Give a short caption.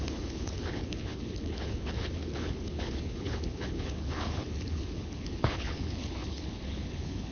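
Falling snow ticking and pattering irregularly on the phone and clothing, over a low steady rumble.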